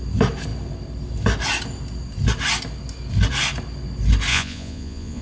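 Chef's knife slicing raw chicken breast into strips on a wooden cutting board. Five strokes come about a second apart, each a rasping draw of the blade ending in a knock on the board.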